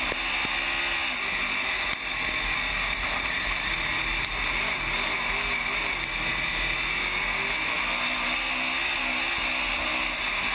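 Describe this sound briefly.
Dirt-track race car's V8 engine at racing speed, heard from inside the cockpit. The revs rise and fall over and over as the car laps the oval.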